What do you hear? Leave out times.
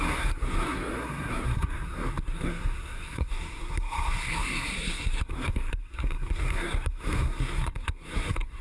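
Motocross bike's engine revving up and dropping off again and again as it is ridden over the track, its pitch climbing and falling with each burst of throttle and gear change. Sharp knocks and rattles come through every so often over the bumps.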